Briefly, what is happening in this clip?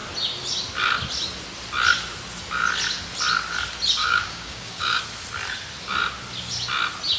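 Toco toucan calling.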